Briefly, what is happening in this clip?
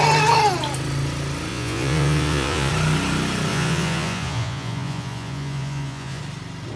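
Water splashing and sloshing in a plastic baby bathtub as a toddler slaps and kicks in it.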